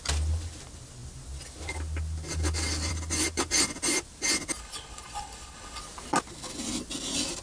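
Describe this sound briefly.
A large angle grinder with a 320 mm cutting wheel spinning down.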